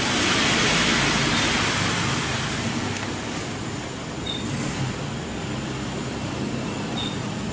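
Steady background rumble and hiss, easing slightly over the first few seconds.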